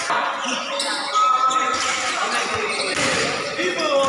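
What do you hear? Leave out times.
Basketball game sounds in a large roofed court: players shouting and calling out over the ball bouncing on the hard court floor, with sharp impacts scattered throughout.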